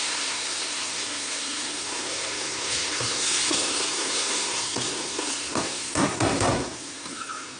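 Hot tempering oil in a metal kadai sizzling as ladlefuls of kadhi are poured in and stirred. The hiss is strongest at first and gradually dies down, with a steel ladle knocking against the pan a few times in the second half.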